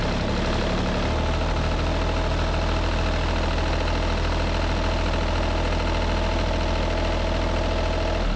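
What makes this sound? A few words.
diesel engine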